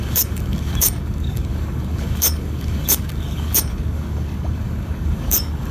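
Sharp, short metallic clicks from a spinning rod and reel as a soft lure is worked and retrieved, about seven in all, irregularly spaced with a longer gap near the end, over a steady low rumble of wind and water.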